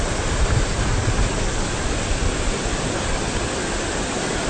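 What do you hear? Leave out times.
Steady rushing of flowing water, with a low rumble underneath.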